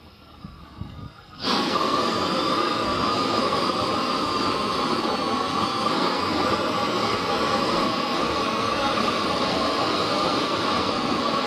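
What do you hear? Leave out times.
A few small clicks.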